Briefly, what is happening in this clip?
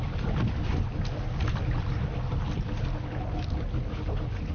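Wind buffeting the microphone aboard a small outrigger boat, with the boat's motor running steadily underneath.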